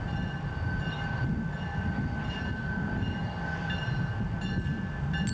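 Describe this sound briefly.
Diesel locomotive moving slowly through a rail yard, its engine rumbling low and steady.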